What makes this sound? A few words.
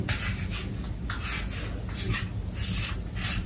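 razor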